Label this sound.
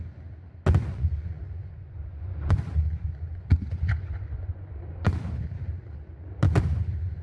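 fireworks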